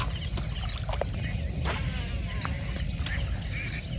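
Outdoor pondside ambience: a steady low rumble with faint bird chirps and a couple of sharp clicks.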